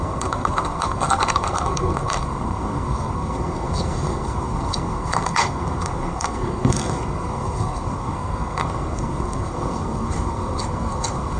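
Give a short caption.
Small clicks, ticks and scrapes of a screwdriver and fingers working on the casing of a Sony Walkman cassette player.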